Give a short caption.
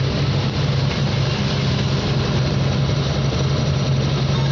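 Cab of a loaded goods lorry cruising on a highway: the diesel engine drones steadily under road and tyre noise.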